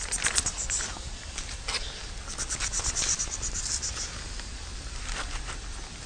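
Leafy garden plants rustling and brushing, with many light scratchy crackles and brief swishes.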